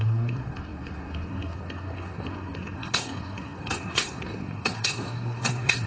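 Sharp metallic clinks start about three seconds in and repeat in an uneven beat, each with a short ring: the bell of an ex-Santa Fe wig wag crossing signal striking as it is set off by an approaching live-steam train. A low rumble runs underneath.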